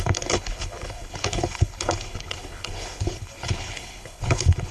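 Irregular knocks, thumps and rustling on a body-worn GoPro: handling and clothing noise picked up by the camera and its mount, with no engine running steadily.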